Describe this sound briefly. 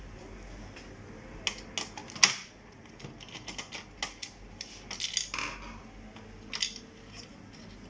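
Plastic parts of an Epson DS-1630 scanner's document feeder being handled by hand as its top cover is unclipped and worked loose: scattered light clicks, taps and knocks at an uneven pace, a few of them sharper.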